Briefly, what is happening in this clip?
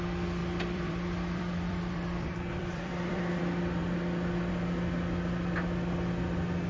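Party boat's engine running with a steady low hum, a few faint clicks over it.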